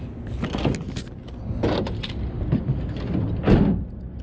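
Fishing gear handled and set down in a pickup truck bed: rustling and several knocks, with one loud thump about three and a half seconds in. A low steady rumble runs underneath.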